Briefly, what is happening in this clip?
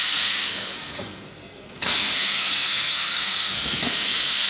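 Pneumatic chisel mortiser cycling on compressed air.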